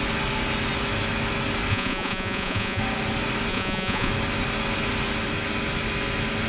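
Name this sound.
flowing water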